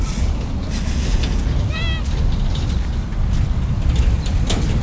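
Footsteps on sand as someone walks along a beach, over a low steady rumble. About one and a half seconds in, one brief pitched call sounds.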